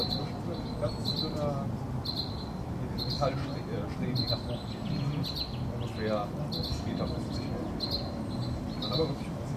07.05.2009 das Restaurant auf dem Petersberg schliesst, letzte Gäste. Im Hintergrund ist das Rauschen der 200m unterhalb gelegenen Stadt Königswinter zu hören.
Große Bedeutung für die deutsche Nachkriegsgeschichte erlangte der Berg als Sitz der Alliierten Hohen Kommission, die sich aus den höchsten Vertretern der Siegermächte in Deutschland nach dem Zweiten Weltkrieg zusammensetzte und von 1949 bis 1955 bestand.
Restaurant Petersberg, closing time, last guests talking, background noise of city Königswinter 200m below. After World War II the Hotel Petersberg became the seat of the Allied High Commission for Germany. The Occupation Statute was issued here on September 21, 1949. Several weeks later, November 22, 1949, the Petersberg Agreement was signed between Chancellor Adenauer and the Western Allies. The Allied High Commission resided on the Petersberg until 1955, when West Germany gained its sovereignty.
Königswinter, Germany